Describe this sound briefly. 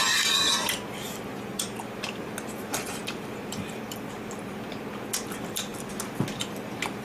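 A metal utensil clinking and scraping against a metal pot while food is scooped out, in scattered sharp clicks with a few short scraping bursts.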